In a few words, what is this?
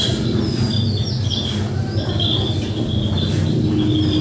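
birds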